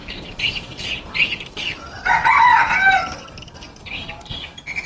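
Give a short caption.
Chickens calling on and off.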